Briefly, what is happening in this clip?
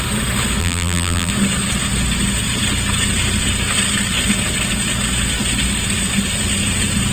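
Room tone: a steady low hum with a faint even hiss, and no distinct events.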